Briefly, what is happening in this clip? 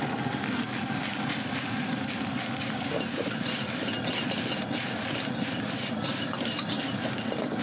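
Fried rice sizzling in a wok over a gas burner while a metal ladle scrapes and clinks against the wok in quick, irregular strokes as it is stir-fried.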